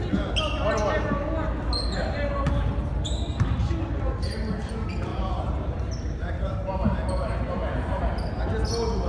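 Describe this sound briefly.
Spectators' and players' voices chattering in a large echoing gym, with a basketball bouncing on the hardwood floor every so often.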